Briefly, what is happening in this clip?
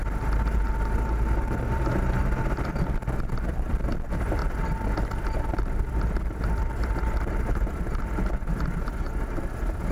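Vehicle driving slowly along a rough dirt track, heard on board: a steady low engine and road rumble, with a thin whine that comes and goes.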